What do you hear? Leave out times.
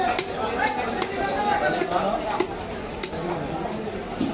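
A large cleaver chopping through the tail section of a big katla fish on a wooden log block: a run of short, sharp knocks over the chatter of people talking.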